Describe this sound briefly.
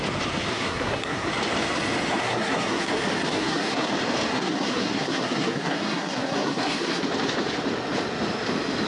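R46 subway train pulling into a station and running past along the platform: steady rumble of steel wheels with clickety-clack over the rail joints and some wheel squeal. A motor whine falls slowly in pitch as the train slows toward its stop.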